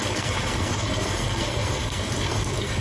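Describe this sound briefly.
Hot oil in a wok sizzling as battered onion-coated potato pakodas are dropped in to deep-fry: a steady hiss with a few small pops.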